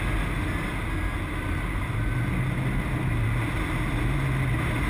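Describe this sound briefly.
Airflow rushing steadily over the microphone of a paraglider in flight, with a variometer's faint high beeps in a few short runs, the sign of the glider climbing in lift.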